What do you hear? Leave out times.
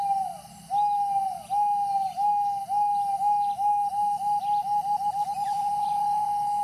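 Owl hoots mimicking a car's rear parking sensor.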